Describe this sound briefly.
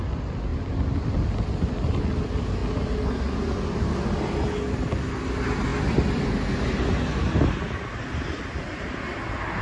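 Boeing 747 four-engine jet airliner flying low overhead on final approach.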